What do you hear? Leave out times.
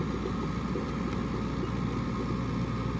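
Sany SY55C mini excavator's diesel engine running steadily as the machine works.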